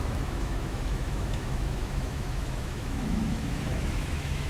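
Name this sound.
rain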